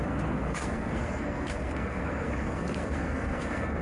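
Steady low background rumble and hiss, with a couple of faint clicks.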